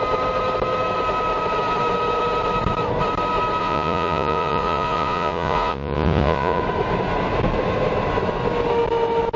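EF4 tornado winds and debris blasting the armoured Tornado Intercept Vehicle: a loud, steady roar with several high whistling tones held over it, and a brief dip about five and a half seconds in.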